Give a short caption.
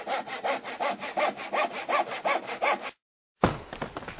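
Hand saw cutting wood: a few separate strokes.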